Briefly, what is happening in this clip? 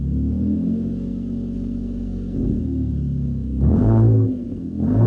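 2020 Nissan Frontier Pro-4X's 3.8-litre V6, heard at the tip of its Z1 Off-Road aftermarket exhaust. It starts, flares to a fast idle and settles into a steady idle.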